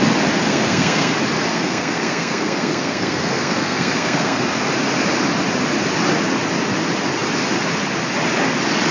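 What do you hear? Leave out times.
Wind-driven waves breaking and washing over a rocky shore: a steady rush of surf, with wind buffeting the microphone.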